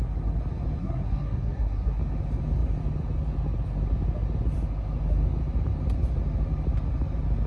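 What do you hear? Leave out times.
The Dodge Charger SRT Hellcat's supercharged 6.2-litre HEMI V8 idling steadily, heard as an even low rumble from inside the cabin.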